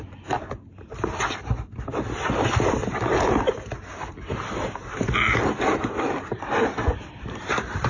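Hands squeezing, scooping and scraping kinetic sand in a plastic tray close to the microphone: irregular scratchy crunching and rustling.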